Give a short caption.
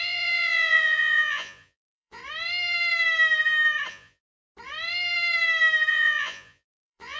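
An animal crying over and over in clear, high, pitched calls.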